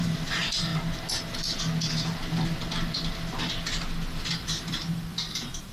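Light irregular clicks and taps, about two or three a second, over a faint steady low hum.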